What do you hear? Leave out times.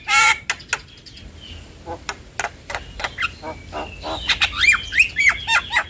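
Young Javan myna singing vigorously: a rapid, almost unbroken run of varied chattering notes, squawks and whistles.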